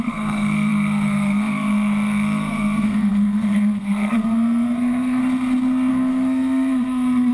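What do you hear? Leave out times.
Sport motorcycle engine at speed, heard from the rider's position on the bike. The engine note climbs and drops several times as the rider opens and closes the throttle through corners, with a steady rush of wind.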